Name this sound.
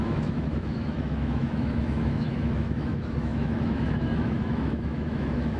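vehicle engine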